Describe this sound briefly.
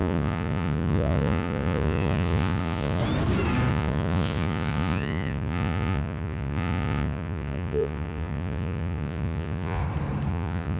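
Samsung smartphone ringing with an incoming call.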